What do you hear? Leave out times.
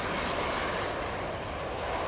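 Jet noise from a Boeing 777 on final approach, steady with faint whining tones.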